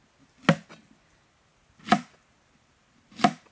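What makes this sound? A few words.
chopping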